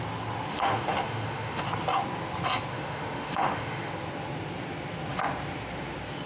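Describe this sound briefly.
Kitchen knife dicing a tomato on a wooden cutting board.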